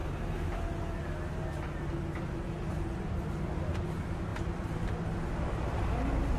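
Street traffic noise: a steady low rumble of engines with faint voices, the rumble growing louder about five and a half seconds in as a vehicle comes closer.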